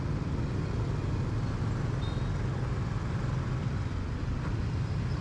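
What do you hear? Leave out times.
Steady city street traffic noise heard from a moving vehicle, with a constant low rumble underneath.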